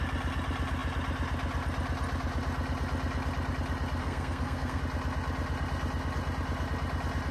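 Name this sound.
truck engine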